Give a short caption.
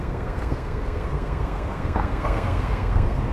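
Wind buffeting the microphone, a steady, fluttering low rumble over faint outdoor ambience.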